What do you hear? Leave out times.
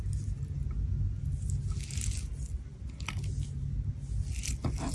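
Fingers mixing steamed rice with fried chicken pieces on a plate.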